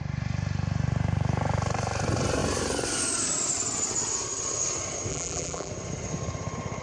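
Sud Aviation Gazelle helicopter flying low overhead: the rapid beat of its main rotor builds to its loudest between a half and one and a half seconds in. A high-pitched whine then drops in pitch as it passes and moves away.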